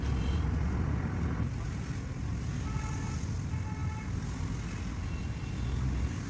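Road noise heard inside a moving car: a steady low rumble of engine and tyres, with faint city traffic outside.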